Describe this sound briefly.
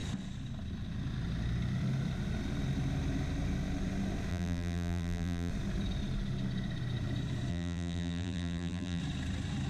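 Rotax 912 four-cylinder engine of an amphibious trike running at low taxi power, driving its pusher propeller.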